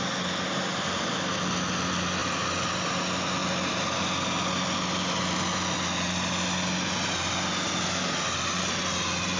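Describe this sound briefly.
Kubota tractor's diesel engine running steadily under load as it pulls a rotary tiller through flooded paddy mud.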